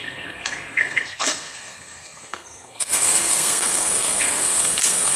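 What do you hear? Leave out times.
Swamp ambience: a few bird chirps and light clicks.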